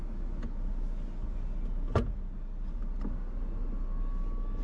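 Car idling, heard from inside the cabin: a steady low rumble, with a few sharp clicks, the loudest about two seconds in, and a faint steady whine in the last second.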